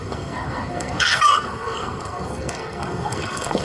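A child's brief shout about a second in, over faint background voices and water sounds.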